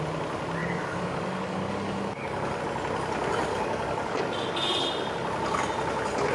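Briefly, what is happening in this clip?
Kobelco mini excavator's diesel engine running steadily.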